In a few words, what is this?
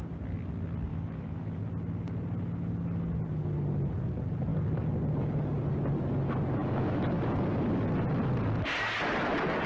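airplane crash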